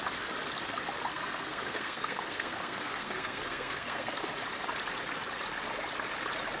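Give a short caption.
Water from a small floating pond fountain splashing steadily onto the pond surface, a continuous even trickling.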